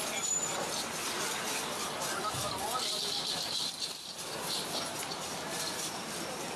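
Busy city street ambience: indistinct voices of passers-by over steady traffic noise.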